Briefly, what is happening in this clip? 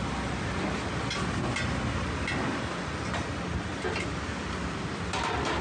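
Water sizzling and hissing on a hot dosa griddle as it is sprinkled over the cooking dosas, raising steam. Several sharp clinks cut through it.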